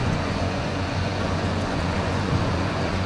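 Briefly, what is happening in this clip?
Steady low rumble of a vehicle driving on a road.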